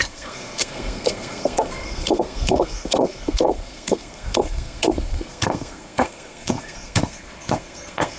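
Knife chopping on a wooden cutting board in a steady rhythm of about two strokes a second, each stroke a sharp knock.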